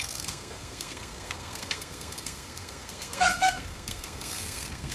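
Trials bicycle ridden over pebble paving, with scattered clicks and rattles. About three and a half seconds in come two short, loud squeaks.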